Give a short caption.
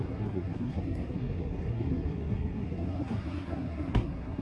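Several Caterpillar 336 hydraulic excavators running together, their diesel engines and hydraulics working steadily under load, with clatter from the steel crawler tracks and buckets.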